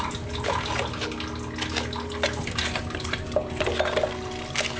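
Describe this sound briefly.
Glasses and plastic containers clinking and knocking as they are moved about on a cupboard shelf, over a steady rushing, watery background hum.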